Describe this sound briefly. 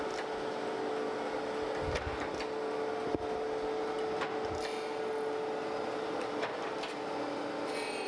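Landis surface grinder running with a steady hum from the wheel spindle as the table traverses back and forth.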